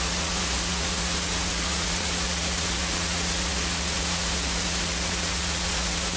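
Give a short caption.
Steady hiss with a low, steady hum underneath: the background noise of the recording, with no distinct event in it.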